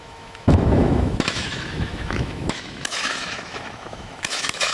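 Shotguns firing at driven partridges: one loud close report about half a second in that rings out, then a string of further shots, some in quick pairs of two barrels (a left and right).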